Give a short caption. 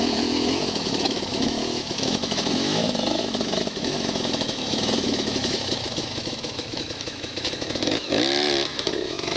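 Enduro dirt bike engines running hard on a steep trail climb, the revs rising and falling over and over with the throttle.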